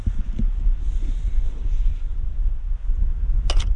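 Strong wind buffeting the microphone. Near the end comes a short, sharp clack: the Mamiya RB67's mirror flipping up out of the light path for mirror lock-up.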